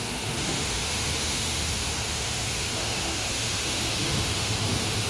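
High-pressure car-wash wand spraying water onto a foam-covered car, a steady hiss of the jet hitting the bodywork.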